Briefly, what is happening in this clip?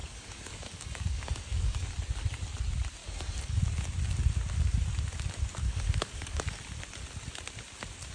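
Light rain pattering on forest leaves: a steady crackling hiss dotted with single drop ticks.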